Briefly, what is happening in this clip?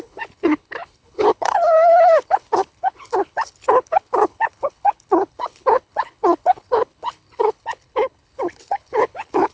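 Southern red-billed hornbill giving its clucking call.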